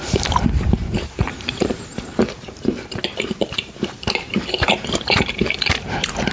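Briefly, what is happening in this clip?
Close-miked chewing of a bitten-off piece of milk chocolate: wet mouth sounds with many small irregular clicks and smacks.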